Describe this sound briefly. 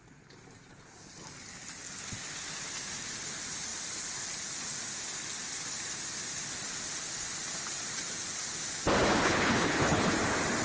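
Hailstorm.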